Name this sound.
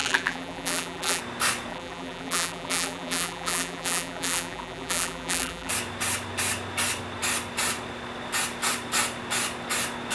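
spray can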